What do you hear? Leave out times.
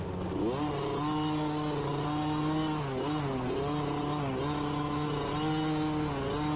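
Small youth dirt bike engine heard from on the bike while riding.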